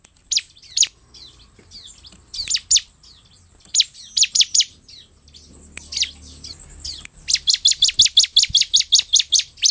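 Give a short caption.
Bar-winged prinia (ciblek) calling: sharp, high chirps in short groups.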